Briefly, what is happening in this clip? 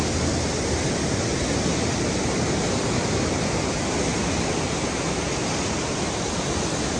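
Steady rushing noise of ocean surf breaking on the beach, with wind on the microphone.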